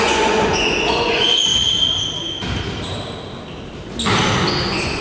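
Sports-hall noise during a volleyball match: voices echoing in the hall, with short high squeaks such as shoes make on a gym floor.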